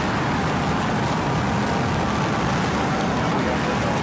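SpaceX Starship's Super Heavy booster lifting off, its 33 Raptor engines making a steady, dense rocket roar.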